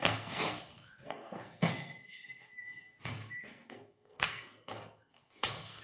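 Packing tape being picked at and peeled off a cardboard box by hand, in a string of short, scratchy rips and scrapes; the loudest is near the end.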